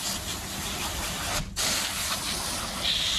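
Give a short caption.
Garden hose spray nozzle hissing as it jets water onto a flounder and cutting board, rinsing off the fish's slime coat.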